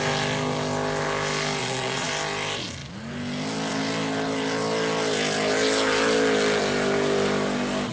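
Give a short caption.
Lifted mud trucks' engines run flat out at high revs through mud pits, one run after another.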